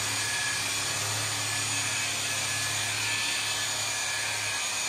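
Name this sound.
rotary polisher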